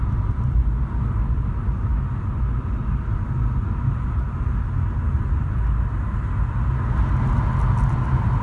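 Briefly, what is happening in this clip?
Steady in-cabin road noise of a Volkswagen Polo driving at motorway speed: a low rumble of tyres and engine.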